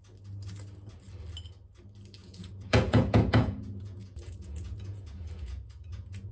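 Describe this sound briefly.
Boiled eggs rapped on a plate to crack their shells.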